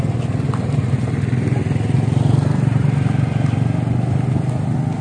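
Motorcycle engine running close by, swelling a little about halfway through and easing off toward the end.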